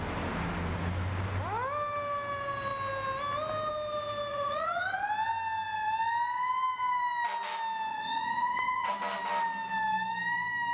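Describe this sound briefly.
Fire engine's Federal Q mechanical siren winding up and wailing, cut through by several air horn blasts as the engine passes.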